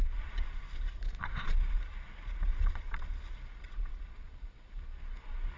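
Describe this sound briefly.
Mountain bike rolling fast down a dirt forest trail: tyres on dirt and leaves, the bike rattling and knocking over bumps, with heavy wind rumble on the microphone. Sharp knocks stand out a few times.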